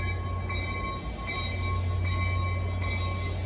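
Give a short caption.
An NJ Transit commuter train pulls slowly into a terminal track, over a strong, steady low hum of the trains and a steady high-pitched whine.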